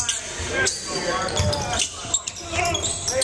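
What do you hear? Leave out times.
Basketballs bouncing on a hardwood gym floor during basketball practice, mixed with players' voices and calls, in a large gym hall.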